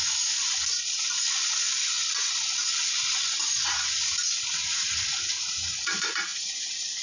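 Chopped vegetables sizzling in ghee in a kadhai while a metal spatula stirs them, scraping and clicking against the pan several times.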